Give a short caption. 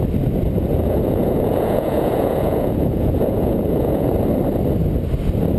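Airflow buffeting the camera microphone in paraglider flight.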